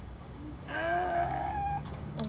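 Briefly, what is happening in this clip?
A steady low hum.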